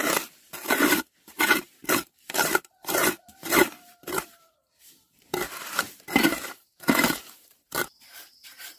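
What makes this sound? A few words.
trowel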